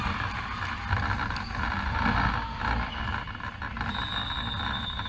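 Indoor sports hall ambience between volleyball rallies: a steady noisy wash with a low rumble and scattered small knocks, and a faint thin high tone for about a second some four seconds in.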